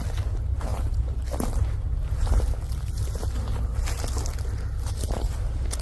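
Footsteps walking over dry grass and fallen leaves on an earth embankment: a series of short, irregular steps.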